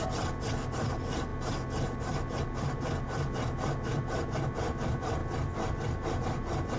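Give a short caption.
Hand-drill fire-making: a solid maple spindle spun back and forth between the palms, grinding into a maple hearth board.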